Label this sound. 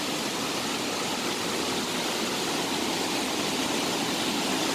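waterfall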